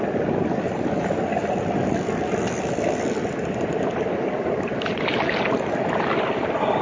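Water lapping and sloshing against a boat hull, with scattered light clicks from a spinning reel being handled. Near the end the sound cuts abruptly to a quieter backdrop with a low steady hum.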